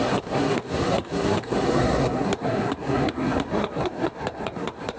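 A small red-handled meat-tenderiser mallet knocking sharply on a piece of chokka squid bait laid on a cooler lid. It strikes about two to three times a second, pauses briefly near the middle, then quickens to about five strikes a second.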